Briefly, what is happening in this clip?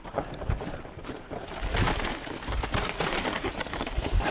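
Crunching footsteps on hard, compacted snow in Kahtoola MICROspikes, with the scrape of a pulk sled sliding over the snow behind.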